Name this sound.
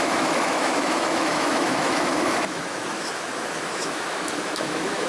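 stream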